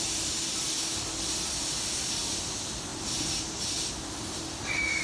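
Orange-striped E233-series Chuo Line rapid train standing at a station platform: a steady hiss and a low hum, with brief louder hisses about a second in and again past the three-second mark. Near the end a high whistling tone sets in and slides slightly downward.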